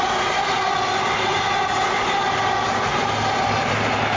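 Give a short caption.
An express train on the main line running through the station.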